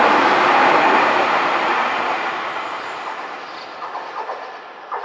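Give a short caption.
Keio Inokashira Line 1000 series electric train running past.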